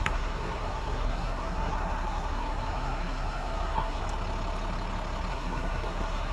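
Flatbed tow truck's engine idling steadily, heard from inside the cab. Right at the end a short, sharp blast of compressed air from the newly installed air blow gun begins.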